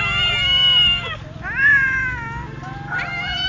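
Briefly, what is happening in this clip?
A crowd of hungry cats meowing for food, several long drawn-out meows overlapping at once with short breaks between them.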